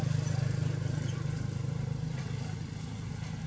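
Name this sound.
engine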